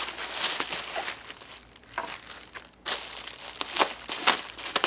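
Clear inflated air-column plastic packing wrap crinkling and crackling as it is pulled and torn off a sword, with a quieter stretch in the middle and sharper crackles after about three seconds.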